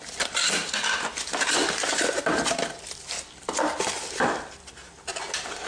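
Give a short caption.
Light metallic clinks and rattles at irregular intervals as new brake pads with steel backing plates and small metal parts are handled.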